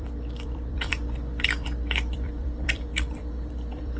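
Close-miked chewing of a mouthful of cinnamon roll, with irregular sharp clicky mouth sounds, over a steady low hum.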